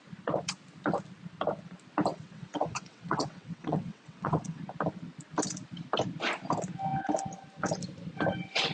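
Footsteps on a hard floor at a steady walking pace, about two a second, over the rustle and rubbing of clothing and a phone being carried. A faint steady tone sounds briefly from about six and a half seconds in.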